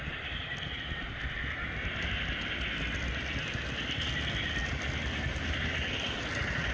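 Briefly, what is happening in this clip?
HO-scale model train running along the layout track, heard close up at track level: a steady rolling rumble and rattle of wheels and drive on the rails.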